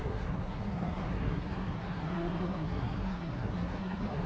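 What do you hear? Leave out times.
Wind rushing over the microphone on the open deck of a moving car ferry, over the ship's steady low engine hum.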